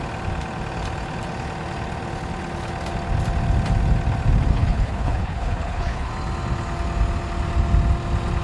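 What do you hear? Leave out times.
Compact track loader's diesel engine running, with a steady high whine over it, as the machine lifts and carries a load on its forks.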